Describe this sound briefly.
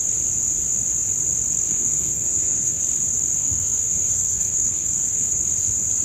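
Steady insect chorus: a continuous high-pitched drone that never lets up.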